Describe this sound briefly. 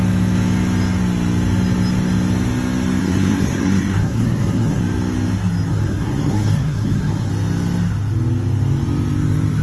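Off-road vehicle's engine running and revving.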